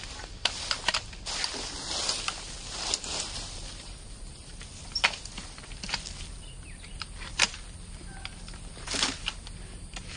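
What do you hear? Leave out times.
Long-reach pole pruner cutting branches off a young Siamese rosewood tree: scattered sharp clicks and snaps of the blade and twigs, with leaves rustling now and then.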